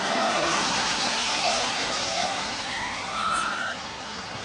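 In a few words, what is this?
siren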